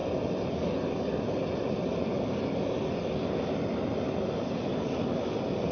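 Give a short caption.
Propane burner firing into a homemade bucket foundry furnace, a loud, steady, deep rushing noise.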